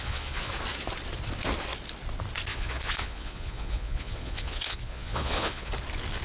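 Dry twigs and tinder crinkling and snapping as a small kindling fire is being lit, with a few sharp snaps, the loudest about one and a half seconds in and about four and a half seconds in.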